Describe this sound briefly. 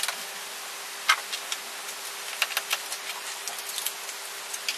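Small screwdriver and tiny case screws clicking and tapping on a MacBook Pro's aluminium bottom case as the screws are undone: scattered light, irregular clicks.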